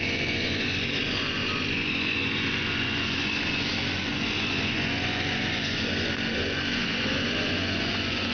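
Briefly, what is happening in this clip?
Several two-stroke grass trimmers (brush cutters) running together, their engines revving up and down unevenly as they cut grass, over a steady high buzz.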